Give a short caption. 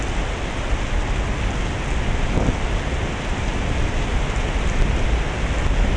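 Torrential typhoon rain pouring down steadily.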